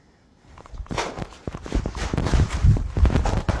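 A fast, irregular run of loud knocks and thumps, starting about a second in.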